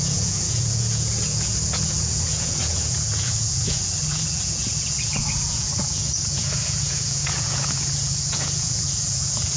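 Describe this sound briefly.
Steady high-pitched insect chorus over a low steady hum, with scattered soft rustles and ticks.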